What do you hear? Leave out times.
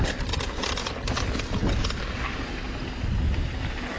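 Wind buffeting the microphone of a downhill mountain bike rolling fast down a dirt and gravel trail, with tyres crunching and the Trek Session bike clattering and rattling over bumps.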